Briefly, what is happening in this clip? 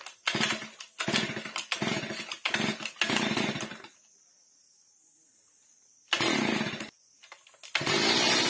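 72 cc two-stroke chainsaw being pull-started after a new cylinder and piston kit was fitted. After a few small handling clicks, a quick run of pulls makes the engine fire briefly again and again.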